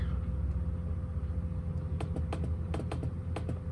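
About eight quick, sharp clicks of computer keys and mouse buttons, bunched together in the second half, as a charge-voltage value is entered in charge-controller software. A steady low hum runs underneath.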